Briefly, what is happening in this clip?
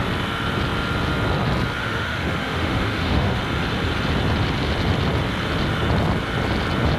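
Royal Enfield Continental GT650's parallel-twin engine running steadily at full throttle near top speed, with heavy wind rush over the handlebar microphone.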